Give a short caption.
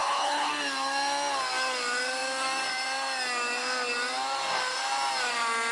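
Align T-Rex 600 RC helicopter's nitro glow engine.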